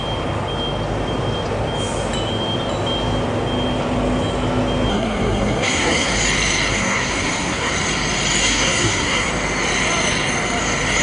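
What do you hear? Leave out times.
Heavy construction machinery at work across a large site: engines running with scattered knocks and clanks in the first part.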